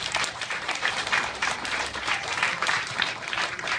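A seated audience of schoolchildren applauding, many hands clapping together.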